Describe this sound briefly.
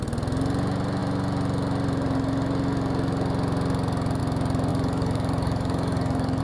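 Briggs & Stratton Classic single-cylinder push-mower engine pull-started.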